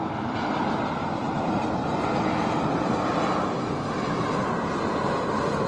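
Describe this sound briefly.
Turbofan engines of airliners on final approach: an Airbus A320-200 growing louder to a peak as it passes close.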